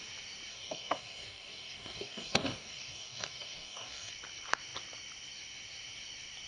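Steady chorus of night insects, crickets, with a few sharp knocks and clicks scattered through it, the loudest about two and a half seconds in.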